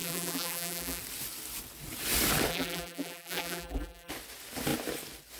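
Thin plastic bags rustling and crinkling unevenly as a handful of koorka (Chinese potatoes) is rubbed around inside them to scrub off the skin and soil.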